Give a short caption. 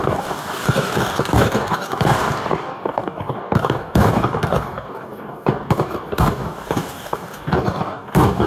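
Fireworks going off all around: a constant run of overlapping bangs and pops.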